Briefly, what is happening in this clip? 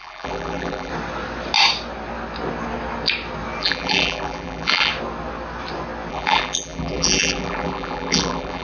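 Metal spoon and fork clinking and scraping against a ceramic plate while eating: about a dozen sharp, irregular clinks with a short ring, over a faint steady room hum.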